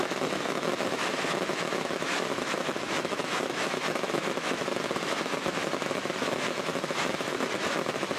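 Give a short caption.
Daylight fireworks barrage: a dense, continuous stream of shells bursting and crackling overhead.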